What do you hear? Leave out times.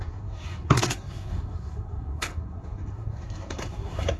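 Flat cardboard boxes being picked up, slid and laid down on a table: scattered knocks and slaps.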